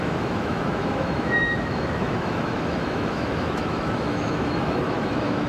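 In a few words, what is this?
jet airliner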